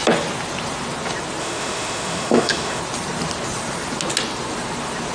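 Mahjong tiles clicking as they are drawn and set down on the mahjong table: a few short, sharp clacks, the loudest a quick double click about two seconds in.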